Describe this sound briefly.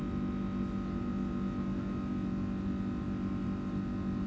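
Airbus A330 turbofan engines and airflow heard inside the cabin during the climb after takeoff: a steady loud drone with a strong low hum and several constant higher tones.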